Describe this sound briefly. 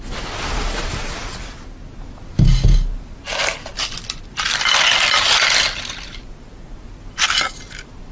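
Irregular crunching and crinkling handling noises of food being prepared, in short uneven bursts.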